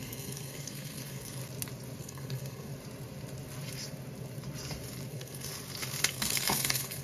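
Zucchini pancakes shallow-frying in oil in a nonstick wok, sizzling with scattered crackles over a low steady hum. From about four seconds in, a plastic spatula scrapes and shifts them in the pan, and the sizzling and crackling grow louder.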